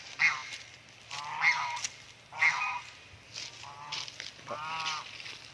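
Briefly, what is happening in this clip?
Macaques calling: a few scattered high-pitched screeches.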